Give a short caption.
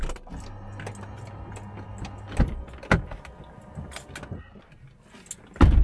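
Inside the cabin of a 2004 Range Rover crawling over a rough dirt trail: a low engine hum under frequent knocks, rattles and jangles. Heavy thumps sound as the vehicle jolts over ruts.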